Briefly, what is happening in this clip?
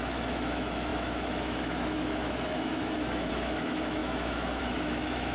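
Diesel engine of a compact tracked excavator running steadily while it digs soil, with a few sharp knocks from the work scattered through.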